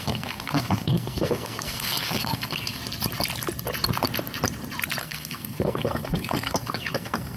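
Water splashing and sloshing in quick, irregular splashes.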